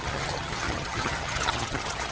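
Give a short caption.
Water rushing and splashing along the hull of a small electric boat under way on a canal.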